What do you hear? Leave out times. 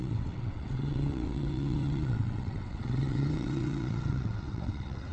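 Small 200 cc quad bike (ATV) engine running as it is ridden over a dirt track, its pitch rising and dropping back a few times as the throttle is opened and eased.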